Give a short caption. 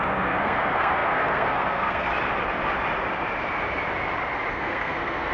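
Boeing 787-8 airliner's GEnx jet engines roaring as it touches down and rolls out on the runway. A steady loud roar with a faint whine that slowly falls in pitch.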